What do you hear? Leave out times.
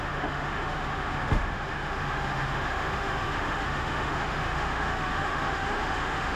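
Kia Bongo III's turbo diesel engine idling steadily.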